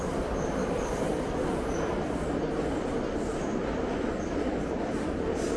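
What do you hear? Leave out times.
St. Petersburg metro train heard from inside the carriage.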